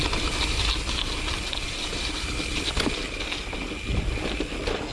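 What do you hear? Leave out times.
Mountain bike riding over a rough, muddy dirt trail: the chain and frame rattle and click over the bumps above a constant low rumble of tyre and ride noise.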